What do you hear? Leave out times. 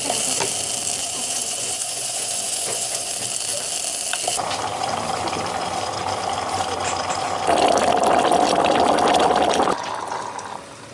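Hot oil sizzling steadily in a stainless electric kettle as spicy hot-pot base ingredients fry.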